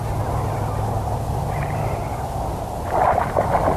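A hooked small bass splashing and thrashing at the water's surface as it is reeled in. A quick run of splashes starts about three seconds in, over a steady low outdoor rumble.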